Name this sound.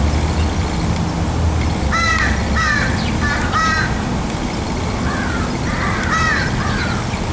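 crow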